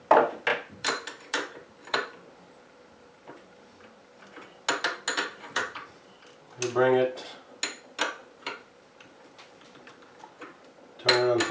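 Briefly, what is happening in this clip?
Scattered metallic clicks and clinks of steel hand tools, a wrench and a locking pin, being handled against a mini mill's spindle head.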